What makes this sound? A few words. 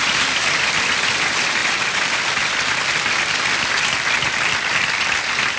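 applause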